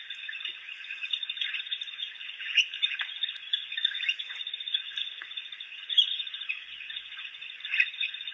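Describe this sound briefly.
African wild dogs giving a continuous stream of high-pitched, overlapping twittering chirps and squeals while the pack feeds at a kill.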